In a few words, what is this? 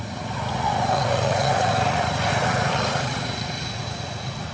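vehicle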